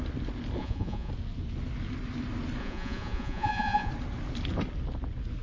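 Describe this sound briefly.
Wind buffeting the microphone while riding, a dense low rumble throughout.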